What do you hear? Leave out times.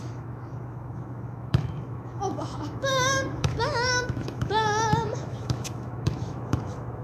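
A volleyball being passed back and forth.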